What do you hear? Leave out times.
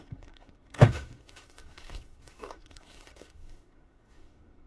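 Foil-wrapped trading card packs crinkling and rustling as they are pulled from a cardboard hobby box and stacked.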